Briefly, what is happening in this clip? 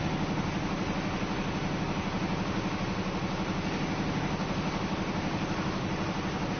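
An engine running steadily, a constant low hum that keeps the same speed throughout.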